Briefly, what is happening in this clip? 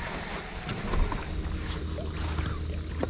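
Fishing boat on the water: a steady low rumble with a few light knocks and clicks.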